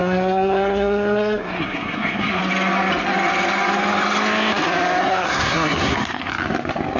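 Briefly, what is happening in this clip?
Rally cars at full throttle on a tarmac stage, among them a Škoda Fabia R5 with its turbocharged four-cylinder engine: the engine note climbs and drops back through several quick upshifts.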